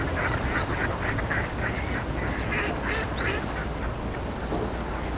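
A flock of ducks, eastern spot-billed ducks among them, calling with many short, overlapping quacks over a steady low background hush.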